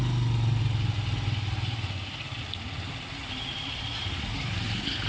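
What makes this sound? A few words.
motorcycle engine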